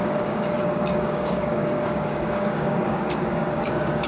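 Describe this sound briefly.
A person eating rice with the hand: soft chewing and handling sounds with a scatter of small sharp clicks from the mouth and fingers, over a steady background hum with a faint steady tone.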